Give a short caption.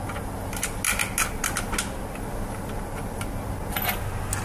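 Scattered sharp clicks and plastic clatters as a black plastic engine component is handled and fitted onto a metal assembly fixture, in several short clusters over a steady machinery hum.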